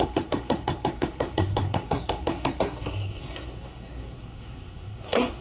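A rapid, even run of light clicks or taps, about eight a second, lasting some three seconds, then a single louder knock near the end.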